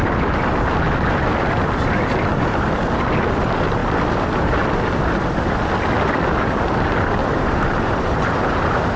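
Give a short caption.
Steady wind noise buffeting the microphone of a vehicle driving along a dirt road, over the low rumble of its tyres and engine.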